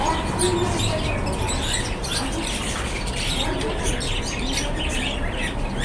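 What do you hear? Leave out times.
Caged pet birds, small parrots among them, chirping and tweeting: many short, overlapping calls throughout.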